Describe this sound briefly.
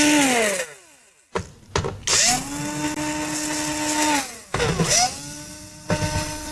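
Cordless electric screwdriver spinning in about five short runs, each winding up in pitch, holding steady and winding down, as it drives screws out of a laptop's bottom case. The first run is the longest and loudest.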